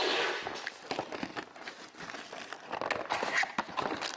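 Clear plastic shrink wrap ripped off a trading-card box, a loud tearing rush in the first second, followed by crinkling and crackling of the loose wrap and clicks from the cardboard box as it is opened.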